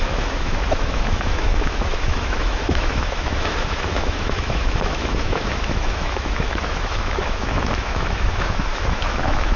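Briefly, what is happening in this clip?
Heavy rain coming down steadily, with many single drops tapping sharply close to the microphone.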